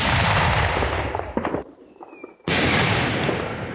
explosion long 01
Made with fireworks